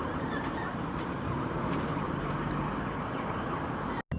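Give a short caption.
Distant emergency-vehicle siren rising and falling over a steady rumble of train and city noise.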